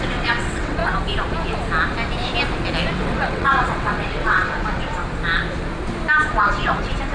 Taipei Main Station, Taiwan - Soundwalk
walking in the Platform, From the train station to MRT, Zoom H4n+ Soundman OKM II
中正區 (Zhongzheng), 台北市 (Taipei City), 中華民國, 16 September 2013